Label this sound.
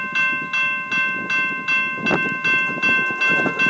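crossing bell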